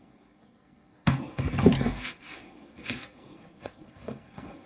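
Hands handling an aluminium cat-food pâté tray: a sudden burst of crinkling about a second in, then scattered short clicks and crinkles.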